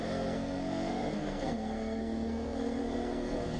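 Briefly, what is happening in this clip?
Race car's engine heard from inside the cabin at racing pace.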